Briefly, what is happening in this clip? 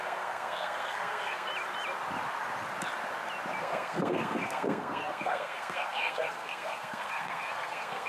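Indistinct shouts and calls from players and spectators at an outdoor soccer game, coming in short scattered bursts over a steady background hum of the field.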